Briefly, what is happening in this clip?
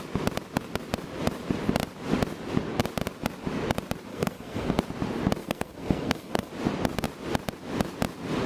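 Fireworks firing in rapid succession.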